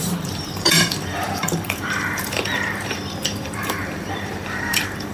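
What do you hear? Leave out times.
Eating sounds: two people chewing and smacking while eating chicken on the bone and rice with their hands.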